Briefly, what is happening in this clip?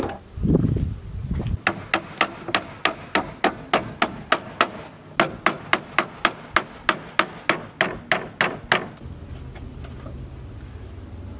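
Hammer driving nails into pallet boards.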